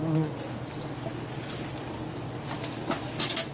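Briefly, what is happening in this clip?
Swarm of giant honeybees buzzing steadily around their exposed comb.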